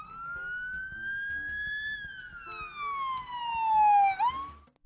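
Emergency siren wail: one long tone that rises in pitch for about two seconds, then falls slowly and grows loudest near its low point. It flicks sharply back up and cuts off near the end.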